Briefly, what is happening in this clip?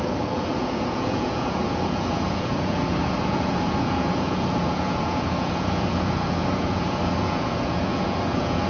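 Heavy-duty lathe running steadily, turning a large metal roller while its tool cuts grooves: a constant mechanical hum and rumble with steady tones in it.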